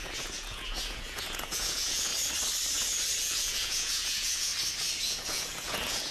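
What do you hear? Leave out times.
A foil bag of crumbly egg food crinkling and rustling as it is shaken and poured out into a bowl.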